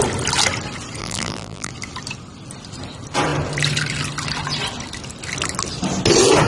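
Water poured from a jug into a rabbit's bowl, trickling and splashing in a few short spells, with a sharp knock near the end.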